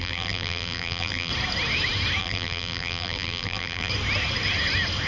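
Outdoor animal chorus: many short, falling chirps repeating rapidly and overlapping, over a steady high insect drone and a low rumble.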